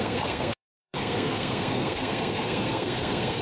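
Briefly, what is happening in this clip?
Screw-making machines running in a factory: a loud, fast, steady clatter of repeated metal strokes.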